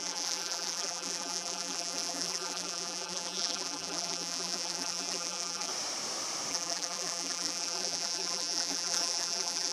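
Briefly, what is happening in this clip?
Surf on a sandy beach: a steady, continuous rushing noise with no clear breaks between waves.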